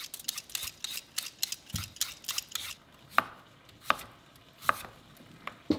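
Chef's knife cutting raw sweet potatoes against a cutting board. A quick run of light clicks comes first, then single firm cuts about one every three-quarters of a second.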